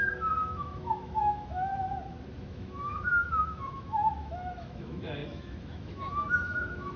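Yellow-naped Amazon parrot whistling into a handheld microphone over a sound system: three phrases of clear, gliding notes, each phrase stepping down in pitch.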